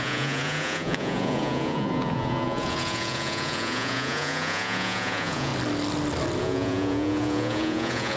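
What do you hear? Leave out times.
Several demolition-derby truck engines revving up and down at once, over a steady noisy din.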